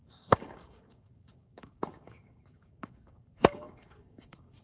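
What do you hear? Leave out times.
Tennis rally on a hard court: sharp pops of rackets striking the ball.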